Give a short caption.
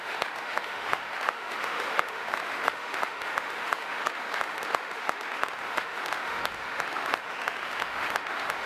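Large crowd of several hundred people applauding steadily, a standing ovation.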